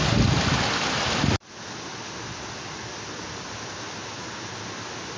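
Floodwater rushing, with wind buffeting the microphone. About one and a half seconds in it cuts off sharply to a quieter, steady rushing hiss of floodwater.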